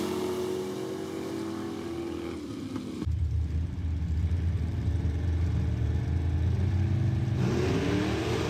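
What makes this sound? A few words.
truck engine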